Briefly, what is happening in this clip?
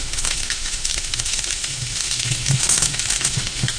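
Wood fire crackling in a fireplace: frequent irregular snaps and pops over a soft steady hiss and a low rumble.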